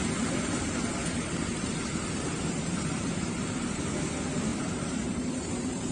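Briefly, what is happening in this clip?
Passenger train rolling slowly along the platform: a steady, loud rumble of wheels on rail with a low drone underneath.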